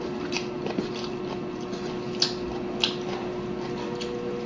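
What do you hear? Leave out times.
A person chewing food eaten by hand (cabbage with corn rice), with a few sharp mouth clicks over a steady low hum.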